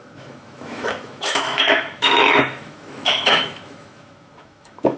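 Handling sounds as a lens is twisted off a Leica M8 rangefinder's bayonet mount: several short rubbing and scraping noises of metal parts, then a few small clicks near the end.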